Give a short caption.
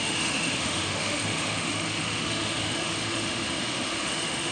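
Komatsu crawler excavator's diesel engine and hydraulics working hard under load, pushing a truck through deep mud, with a steady high whine over the engine.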